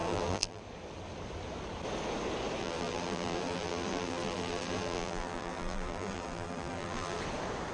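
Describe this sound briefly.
Creek water running steadily over a rocky shallow.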